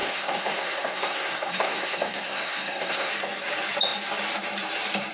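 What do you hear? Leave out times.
Hand-cranked plastic spiral vegetable slicer (Maison à vivre KS006) cutting half a cucumber into long spaghetti strands: a steady scraping, cutting noise as the crank turns.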